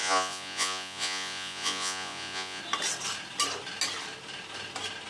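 A steel spatula stirs and scrapes onions and tomato purée in a metal kadhai, with oil sizzling steadily under it and irregular sharp clicks and scrapes against the pan. This is the masala being fried.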